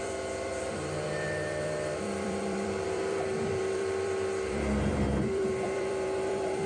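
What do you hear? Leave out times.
Grizzly G8689Z CNC mini mill cutting aluminium plate.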